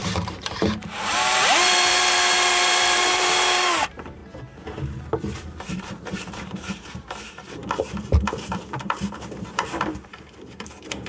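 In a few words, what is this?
drill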